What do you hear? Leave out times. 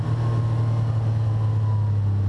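1981 Porsche 911 SC's air-cooled flat-six engine heard from inside the cabin, pulling hard on track. The pitch climbs slowly under load and drops away at several gear changes and lifts.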